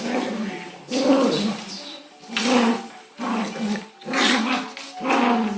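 Dogs growling in a string of about six short growls, rising and falling in pitch, during rough play-wrestling.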